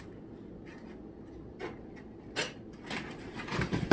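Cardboard box being opened by hand: a few faint taps at first, then from about three seconds in a run of cardboard rustles and knocks, with a heavier thump near the end.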